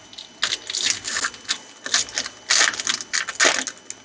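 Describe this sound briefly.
Foil wrapper of a 2015 Donruss trading-card pack being torn open and crinkled by hand.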